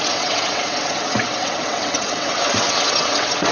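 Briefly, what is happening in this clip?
Pholouri batter balls deep-frying in hot oil with a steady sizzle.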